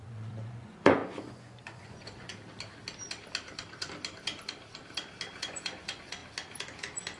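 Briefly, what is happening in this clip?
Cast-iron and steel parts of a 1940 Hercus lathe saddle and cross slide clanking as they are handled on a bench: several sharp metal knocks.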